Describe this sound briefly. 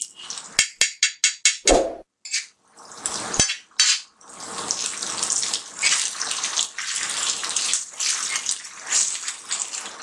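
Steel spatula scraping and stirring chopped onions frying in oil on a tawa, over a steady sizzle.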